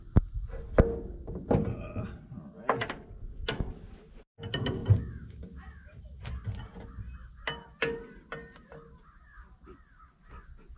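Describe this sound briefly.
Ratchet wrench clicking in short, irregular strokes, with sharp metal clicks and clanks, as the leaking loader lift cylinder is unbolted for removal.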